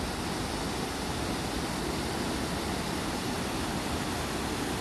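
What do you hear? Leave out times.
Small waterfall pouring over a mill weir into churning white water: a steady, unbroken rush of falling water.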